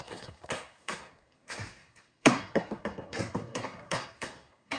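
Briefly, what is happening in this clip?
Hockey stick clacking against pucks.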